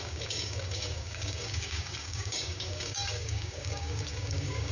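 Pieces of edible gum (dink) sizzling as they fry and puff up in a metal kadhai, stirred with a steel spatula that scrapes and clicks against the pan, with two sharper clicks about halfway through. A low steady hum runs underneath.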